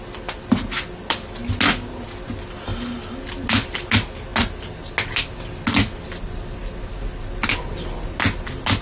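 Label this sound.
trading cards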